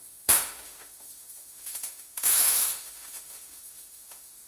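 Plastic film being torn off a packaged chicken tray: a sharp crackle about half a second in, then a longer crinkling rip about two and a half seconds in. Underneath is a faint steady sizzle from vegetables frying in a pan.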